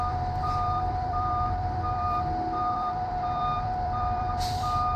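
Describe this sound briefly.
Concrete mixer truck reversing: its backup alarm beeps at an even pace over the low running of its diesel engine and a steady whine.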